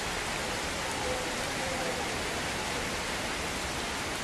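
Steady rain falling, an even hiss with no distinct drops or impacts.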